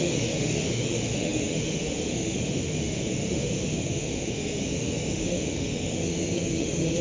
Wesps in Václavice, Czechia - vosy se krmí na spadaných hruškách
Vosy na hruškách a vítr ve větvích hrušní. (Součást festivalu Ars Poetica 2022)